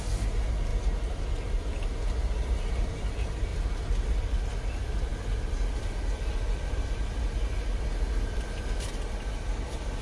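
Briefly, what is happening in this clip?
Jeep driving on a gravel road, heard from inside the cabin: a steady low rumble of engine and tyres.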